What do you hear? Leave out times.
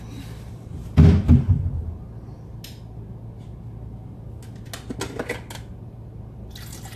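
Kitchen handling sounds.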